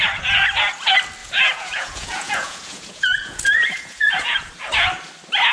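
Beagles barking and baying in quick repeated bursts, with a few higher drawn-out yelping notes near the middle, the sound of the pack running a rabbit's track.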